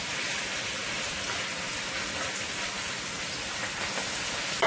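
Vegetables sizzling steadily in hot oil in a pot, a fine even hiss. Near the end, a few sharp, loud knocks and scrapes as a wooden spoon starts tossing them in the pot.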